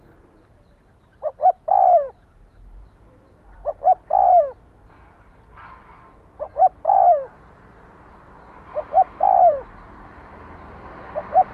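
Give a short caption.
Spotted dove cooing.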